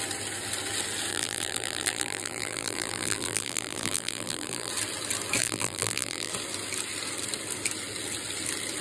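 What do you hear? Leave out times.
Shark vacuum cleaner running steadily on suction through its crevice tool. Frequent small clicks and rattles come through as bits of debris are sucked off the carpet.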